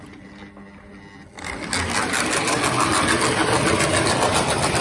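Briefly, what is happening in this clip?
Jyesa 1005 model diesel locomotive, rebuilt with a modern motor and new bogies, running along the track with a train of freight wagons: a steady whirring and rattling of motor and wheels on the rails.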